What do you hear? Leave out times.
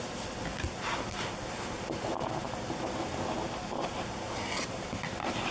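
Topps baseball cards being handled and flipped one by one in the hands.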